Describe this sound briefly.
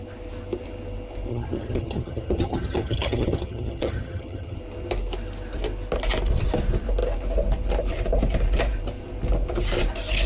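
Cardboard figure box being handled and opened by hand: scattered scrapes, taps and clicks.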